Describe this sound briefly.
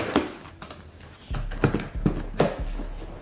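Cardboard shipping box being opened by hand: flaps pulled up and cardboard scraping and rustling in several short bursts.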